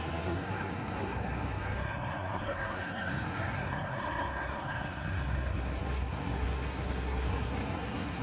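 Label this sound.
armored vehicle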